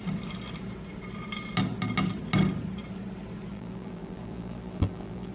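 Silicone spatula scraping fried sausage slices off a glass plate into a non-stick frying pan, with a few clinks of glass and utensil against the pan about one and a half to two and a half seconds in and one sharp tap later on.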